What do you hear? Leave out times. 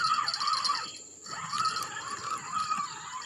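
Spinning reel being cranked to wind in line, over a steady high buzz of insects.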